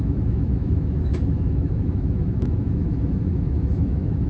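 Airliner cabin noise in flight: a steady low rumble of engines and airflow, with a couple of faint ticks about a second and a half apart.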